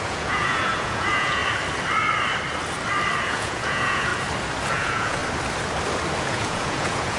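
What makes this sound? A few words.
bird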